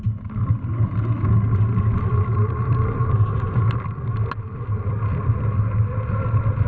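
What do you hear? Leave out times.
Mountain bike rolling fast over stone paving, with wind buffeting the camera's microphone.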